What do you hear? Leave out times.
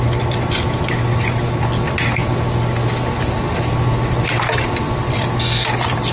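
Flat screwdriver prying at the plastic clips of a Toyota Corolla fuel pump module, giving scattered small plastic clicks and scrapes.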